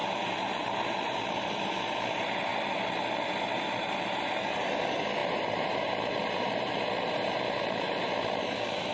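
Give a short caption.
Optimus 111B pressure stove's roarer burner running at full flame with a loud, steady roar.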